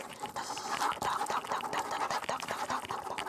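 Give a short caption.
Pen scribbling fast and hard on lined loose-leaf paper, a continuous rapid scratching made of many quick strokes.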